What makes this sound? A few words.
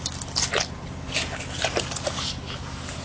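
plastic bag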